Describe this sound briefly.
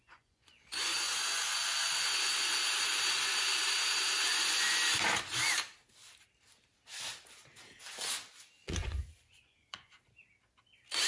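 Ryobi cordless drill boring 11/64-inch holes through a thin plastic hubcap.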